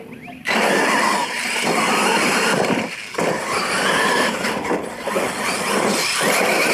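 Electric brushless motors of Losi LMT radio-controlled monster trucks whining as they launch hard off the start, with the tyres tearing at dirt. The sound comes in suddenly about half a second in and stays loud, with a few short dips.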